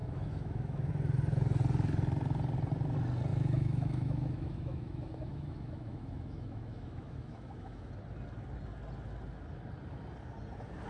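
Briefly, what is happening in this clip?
Busy street traffic noise.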